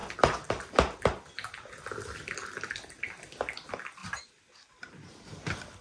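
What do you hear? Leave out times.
Knife cutting through a crisp, crumbly-topped baked pie on a plate.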